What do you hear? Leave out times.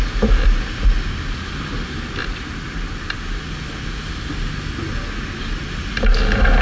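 Street noise heard from a moving fixed-gear bicycle: a heavy low rumble of wind and road with many sharp clicks and knocks.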